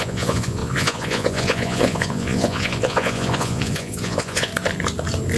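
Hands squeezing and kneading a soaked bar of Dermythol Green soap in thick lather: continuous wet squelching dense with small crackles from the foam.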